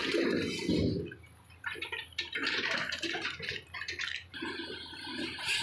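Crawler excavator tipping a bucketful of broken quarry stone into a dump truck's steel bed: rocks crashing and rattling down in two spells, with a short lull about one and a half seconds in. Toward the end a steadier machine sound, the excavator running, takes over.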